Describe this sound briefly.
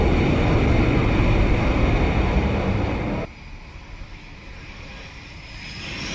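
F/A-18 fighter jets coming in low to land on an aircraft carrier, their jet engines loud, with a high whine that rises and falls as each jet passes.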